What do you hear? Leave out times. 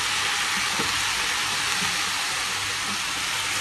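Chicken breast, broccoli, carrots and green bell pepper sizzling in a frying pan as they are stir-fried with a wooden spatula, with a few light knocks of the spatula.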